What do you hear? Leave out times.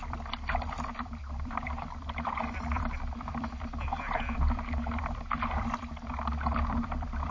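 Water sloshing and lapping against a kayak hull, over a steady low rumble, with a few light knocks.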